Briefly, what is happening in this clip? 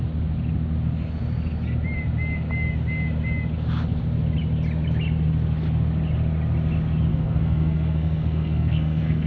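Steady low engine drone that holds the same pitch throughout.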